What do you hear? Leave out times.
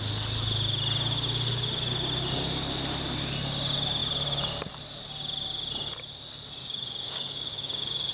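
A night chorus of crickets and other insects, a steady high pulsing trill all the way through.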